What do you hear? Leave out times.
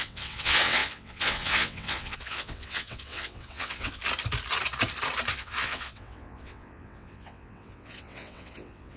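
Parchment (baking) paper crinkling and rustling under hands spreading and pressing dough flat in a baking tray.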